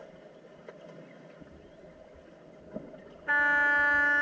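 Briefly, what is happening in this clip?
Underwater rugby referee's signal horn heard through the water.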